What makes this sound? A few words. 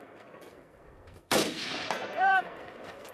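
rifle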